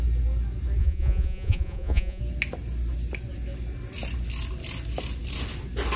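Handling noise from a handheld camera carried along store shelves: a low steady rumble with a few light clicks, then a run of rustling about three and a half to five and a half seconds in.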